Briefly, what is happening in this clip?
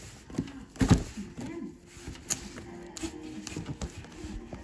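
A large cardboard shipping box handled on a wooden tabletop: knocks and cardboard scraping.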